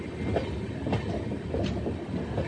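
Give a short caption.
A moving Indian passenger train, heard from beside an open coach door: its wheels clatter and rumble steadily over the rails and points.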